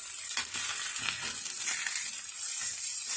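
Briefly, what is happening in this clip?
Bologna slices sizzling as they fry in a nonstick pan.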